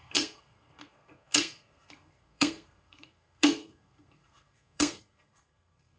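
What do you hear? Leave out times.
Hinged plastic bus-bar covers on a Sonata hybrid battery pack being snapped open one after another.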